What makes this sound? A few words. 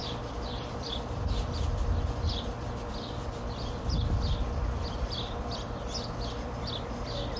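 chirping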